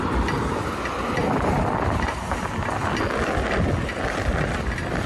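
Wind buffeting the microphone while riding a bicycle, with steady road and tyre rumble and a few faint ticks from the bike.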